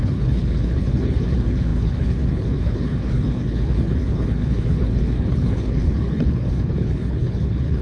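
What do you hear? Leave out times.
Cabin noise inside an Embraer E190 on final approach: its wing-mounted GE CF34-10E turbofans and the airflow over the fuselage make a steady low drone with a faint hum.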